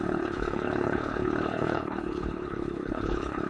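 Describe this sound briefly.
A 125cc pit bike's single-cylinder four-stroke engine running steadily under throttle over a dirt trail, with the bike rattling over the rough ground.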